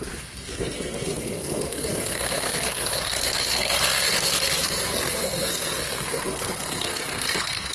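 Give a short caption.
Boeing Stearman biplane's radial engine running at low power as the plane taxis on grass.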